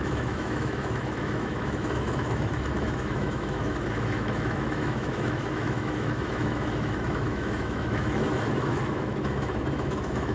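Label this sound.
boat engine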